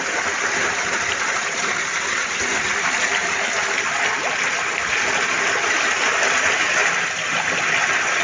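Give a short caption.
Water running and trickling steadily in a fish-rearing pool.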